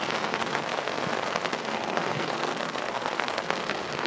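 Steady rain pattering: an even hiss dotted with many small drop ticks.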